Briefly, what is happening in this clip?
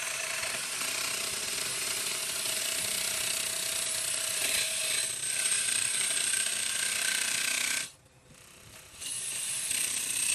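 A power tool working wood in long continuous runs, with a steady motor whine under the cutting noise.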